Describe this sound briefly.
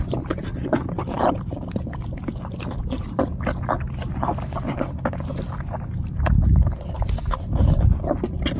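A half-Arabian, half-Tennessee Walker filly foal eating soaked, mushy feed from a plastic feed tub.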